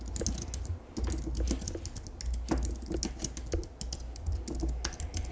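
Typing on a computer keyboard: a steady run of quick, irregular key clicks as a word is typed out.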